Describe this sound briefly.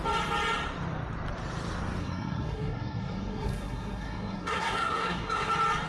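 Street traffic.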